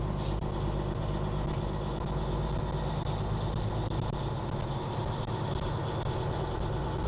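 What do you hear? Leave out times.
Caterpillar diesel engine of a Peterbilt long-nose truck running steadily while the truck drives along, a constant low engine drone with no gear change.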